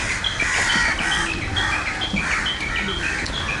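Birds chirping: a steady run of short, high chirps, about three a second.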